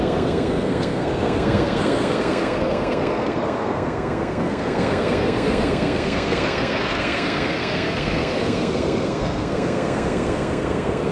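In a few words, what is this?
ocean surf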